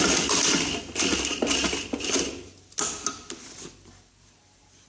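Domestic sewing machine running a line of stitches, a fast rattling clatter of the needle and feed, stopping after about two and a half seconds. A single click follows about a second later, then a soft rustle of fabric being handled.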